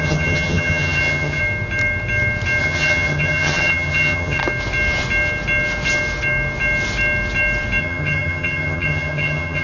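Railroad grade-crossing bell ringing fast and evenly, about three or four strokes a second, over a low rumble; it stops abruptly near the end.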